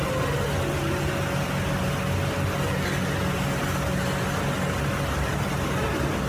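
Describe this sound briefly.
Steady low rumble of background room noise with a faint, constant hum above it; no distinct events.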